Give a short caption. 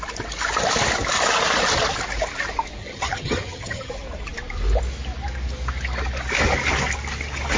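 Water splashing and trickling as people grope for fish by hand in shallow muddy water.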